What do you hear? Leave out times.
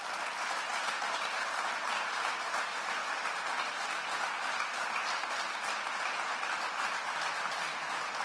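Audience applauding steadily.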